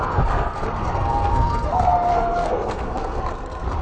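Players and spectators shouting and calling out across a field hockey pitch, including a few drawn-out shouts, one falling off in pitch near the end. Scattered sharp clicks and a low rumble run underneath.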